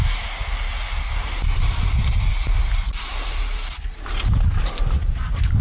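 Aerosol spray can hissing steadily as black outline paint is sprayed onto a concrete wall. The hiss stops about three and a half seconds in, and footsteps crunch and scuff on gravel.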